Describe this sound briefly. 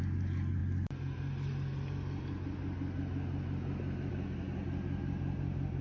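Chrysler 300's Hemi V8 engine running with a deep, steady exhaust note.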